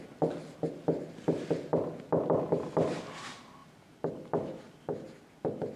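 Felt-tip marker tapping and rubbing on a whiteboard as words are written by hand: an uneven run of short, sharp taps, about three a second, with a brief pause just after the middle.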